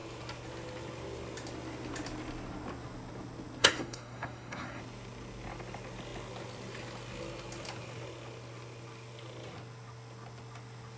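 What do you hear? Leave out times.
Small electric motor of an N-scale model locomotive whirring as it runs slowly along the track, its pitch rising and falling gently.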